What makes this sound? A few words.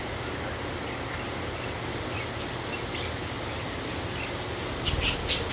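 budgie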